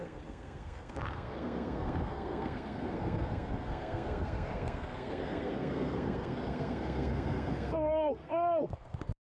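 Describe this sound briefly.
Shallow river water rushing over stones, heard close to the water, with some wind on the microphone.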